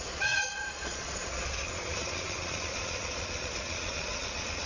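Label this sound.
freight train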